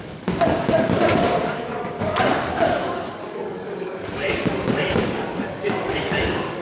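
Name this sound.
punching bag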